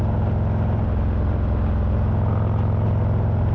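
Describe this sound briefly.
Harley-Davidson Milwaukee-Eight V-twin engine running steadily at highway cruising speed, heard from on board the motorcycle.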